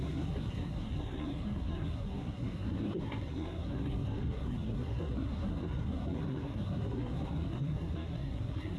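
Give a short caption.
LXD2 narrow-gauge diesel locomotive on the move: a steady low rumble of its engine and wheels on the track.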